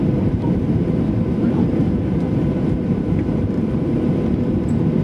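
Cabin noise of a Boeing 737-800 taxiing after landing: a steady low rumble from the CFM56-7B engines at idle and the rolling airframe, with a faint steady hum over it.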